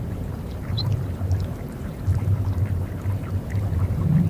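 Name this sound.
glacier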